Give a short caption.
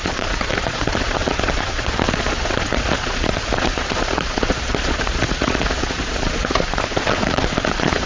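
Heavy rain falling in a forest, with countless close drops striking leaves and the ground in dense, irregular ticks over a steady hiss.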